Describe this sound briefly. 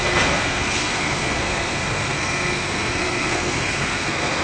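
Textile fabric compactor running steadily as knit fabric feeds through its rollers.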